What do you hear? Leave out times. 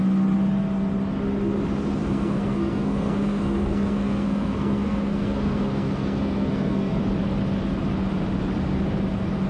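Jet ski engine running at a steady high speed, around 34 mph, a constant drone over the hiss of water spray and wind.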